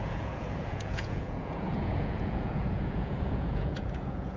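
Steady low rumble of road traffic on a bridge, with a few faint clicks about a second in and again near the end.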